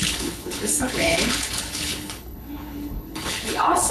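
Crinkling and rustling of paper wrapping as a food item is handled on a cutting board, under quiet, indistinct talk.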